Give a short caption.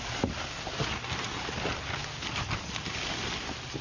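Plastic trash bags, cardboard and paper rustling and crinkling as they are rummaged through by hand in a dumpster, with a steady low hum underneath.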